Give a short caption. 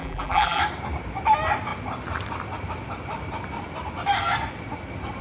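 Chickens calling.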